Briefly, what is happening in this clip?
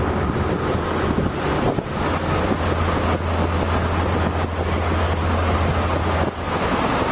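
Motorboat engine running steadily while the boat is under way, a continuous low hum under a rushing noise of wind on the microphone.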